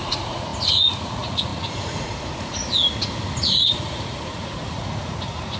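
A bird chirping faintly: three short calls that fall in pitch, about a second in and twice around three to four seconds in.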